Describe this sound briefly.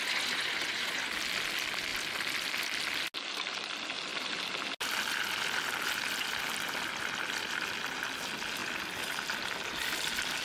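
Chicken pieces deep-frying in hot oil in a clay pot: a steady sizzle with a few sharp pops.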